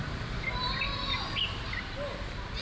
birds sound, In the Park, Traffic sound
Taoyuan City, Taiwan, 10 July 2017